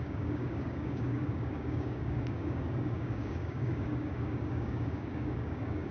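Steady low rumbling background noise, with a few faint crinkles of paper banknotes being handled and laid in place.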